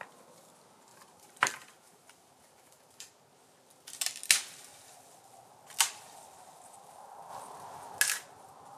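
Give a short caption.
Sharp cracks and knocks at irregular intervals, about fifteen in all.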